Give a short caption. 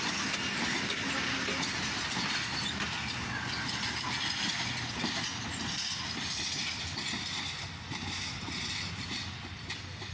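Pakistan Railways passenger coaches rolling past, their wheels clattering steadily over the rail joints and the diamond crossing.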